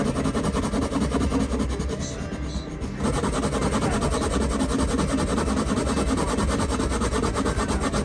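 Coloured pencil scratching rapidly back and forth on hot-pressed watercolour paper as a swatch is hatched in. The dense strokes break off briefly about two and a half seconds in, then carry on.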